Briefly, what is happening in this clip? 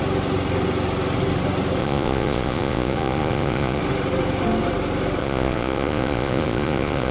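The small motor of a wooden river longboat runs steadily with the boat under way.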